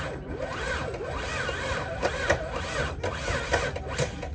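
Twin-turbo 6.0 L LS V8 in a Pontiac GTO, just cold-started after sitting for about two months, being given gas in repeated blips so it keeps running instead of stalling; the engine note rises and falls over and over, then settles lower near the end. The owner blames the rough start on the tune, which is still set for an LS1 with a cam.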